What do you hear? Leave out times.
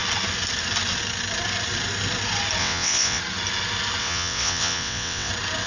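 K'nex ball lift running: its plastic gears and mechanism clatter steadily, with sharp clicks now and then.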